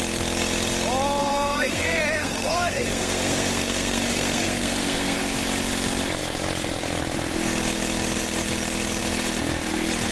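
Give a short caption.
Phatmoto Rover's 79cc four-stroke single-cylinder engine running steadily while the bike is ridden.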